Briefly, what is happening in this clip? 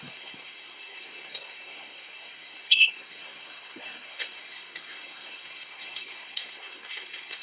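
A spoon scraping and clicking against a frying pan and a serving bowl as thick beetroot kichadi is scooped out.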